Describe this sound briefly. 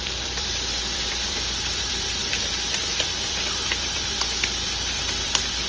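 Ground chicken patty sizzling faintly on an open George Foreman electric grill.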